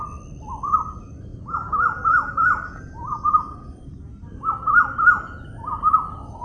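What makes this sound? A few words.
cockatoo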